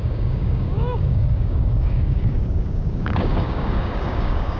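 Wind rushing over the microphone of a tandem paraglider in flight: a steady low rumble that grows stronger about three seconds in, with a short voiced cry about a second in.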